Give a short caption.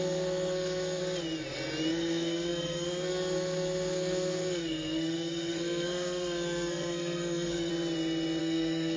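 A Robbe Seawolf RC model submarine's electric drive motor whines steadily as the sub cruises underwater. A few times its pitch briefly drops and picks up again.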